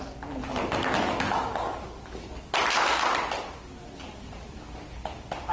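Dancers' feet thudding and tapping on a hard hall floor as couples turn, under indistinct voices. A sudden loud burst of noise comes about three seconds in and fades within a second.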